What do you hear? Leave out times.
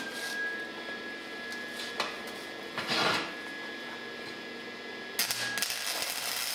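Lincoln MIG Pack 140 flux-core welder running a bead on straight polarity (electrode negative), as gasless flux-core wire needs: the arc crackles and sizzles with sharp pops under a steady high whine.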